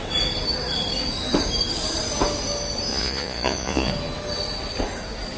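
Blue passenger coaches of the Chhapra–Mathura Express rolling past along the platform as the train comes in: a high-pitched wheel squeal that wavers in pitch, with about six irregular clacks of wheels over rail joints.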